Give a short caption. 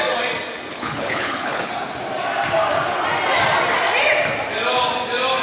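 Basketball game in an echoing gym: the ball bouncing on the hardwood floor over a steady mix of people shouting and calling out.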